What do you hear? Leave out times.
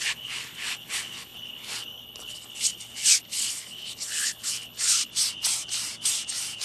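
Drill press spinning a wire wheel with a small part held against it.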